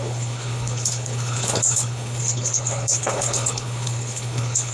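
Scattered small metallic clicks and clinks as 18650 lithium-ion cells and their spot-welded nickel tabs are handled and cut apart with cutters, over a steady low hum.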